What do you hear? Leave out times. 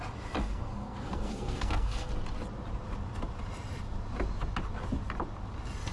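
Scattered clicks and knocks of a hard plastic and metal battery hold-down clamp being worked into place by hand at the base of a car battery, over a steady low rumble.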